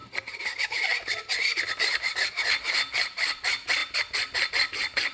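Threaded sunshade being screwed onto the objective end of a Vortex Razor HD Gen III 6-36x56 rifle scope: the threads rasp in a rapid, even run of short strokes, about five a second.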